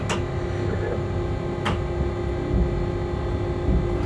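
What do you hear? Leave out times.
Cab interior of an electric locomotive: a steady electrical hum with a low rumble underneath.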